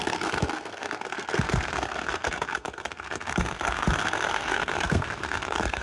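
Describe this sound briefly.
Kerala vedikettu fireworks.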